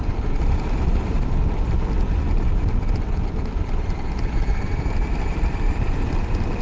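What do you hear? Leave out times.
Traxxas X-Maxx RC monster truck driving, heard from on board.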